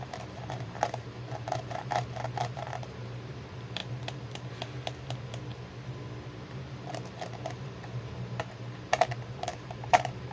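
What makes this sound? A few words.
plastic case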